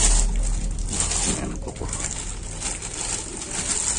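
Clear plastic bag crinkling and rustling in irregular bursts as the cordless angle grinder wrapped in it is handled and lifted out of its cardboard box.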